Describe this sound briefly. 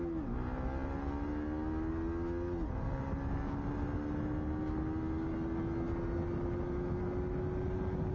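Yamaha R15 V4's 155 cc single-cylinder engine pulling hard at full throttle through the gears.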